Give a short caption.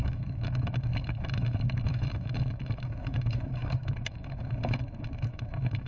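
Mountain bike rolling fast over a rough dirt trail, heard through a handlebar-mounted camera: a loud, steady rumble of wind and tyres, with scattered knocks and rattles from bumps.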